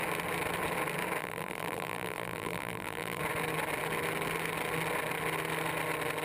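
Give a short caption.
Multicopter's electric motors and propellers humming steadily, heard from the camera on board.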